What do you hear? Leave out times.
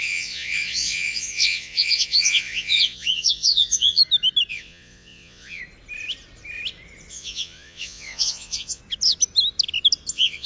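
An engine runs steadily.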